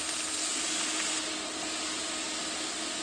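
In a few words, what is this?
frying meat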